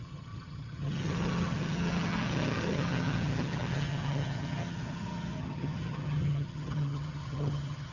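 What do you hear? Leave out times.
Maruti Gypsy 4x4's petrol engine labouring off-road, revved hard with its pitch rising and falling as it climbs a loose dirt slope.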